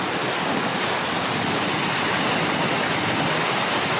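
Sea surf breaking and washing up a sandy beach, a steady rush of water, with wind on the microphone.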